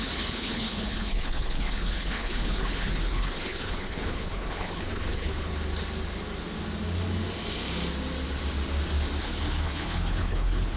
塘岐村, Beigan Township - In the bus station
In the bus station, A small village in the morning
福建省 (Fujian), Mainland - Taiwan Border, 14 October